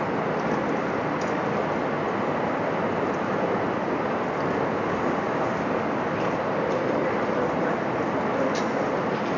tondatei.de: hamburg, bremer reihe - straßenatmo